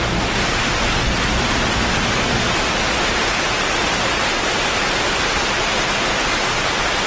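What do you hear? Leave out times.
Long rolling thunder rumble over the steady hiss of rain.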